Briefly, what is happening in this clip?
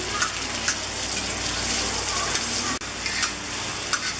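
Tteokbokki rice cakes frying in oil on wide black pans, a steady sizzle under frequent irregular clicks and scrapes of a metal spatula and tongs against the pans as they are stirred and scooped.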